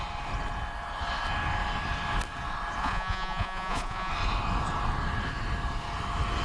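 John Deere 8400R tractor's six-cylinder diesel engine running steadily under load while pulling a strip-till unit, a constant high whine over a low rumble.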